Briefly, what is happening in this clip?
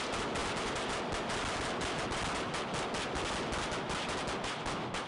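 Several rifles firing together in a rapid, overlapping volley, thinning to scattered single shots.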